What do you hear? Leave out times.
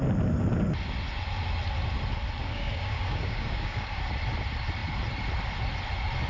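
Wind rushing over a bike-mounted action camera's microphone, with tyre and road noise, as a road bike rides in a racing pack at about 25 to 37 mph.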